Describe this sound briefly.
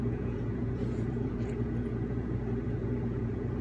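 A steady low machine hum.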